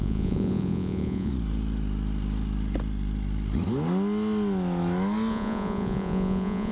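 2006 Yamaha R1's inline-four engine idling, with a click about two and a half seconds in. Then, about three and a half seconds in, it revs up sharply and pulls away from a stop, its pitch wavering and then climbing steadily under acceleration.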